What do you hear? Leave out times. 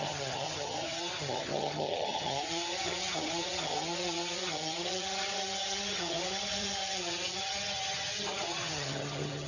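Chainsaw cutting into a small hickory tree, running at high revs in two long spells, its pitch wavering as it bogs and recovers in the cut. A steady lower engine drone runs underneath.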